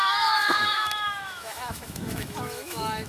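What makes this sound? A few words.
child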